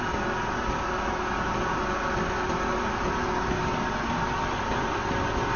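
Steady drone of running heavy machinery, with several faint steady tones over an even noise and no change in level.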